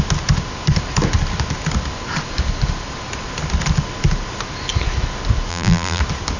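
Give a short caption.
Keystrokes on a computer keyboard: irregular typing clicks.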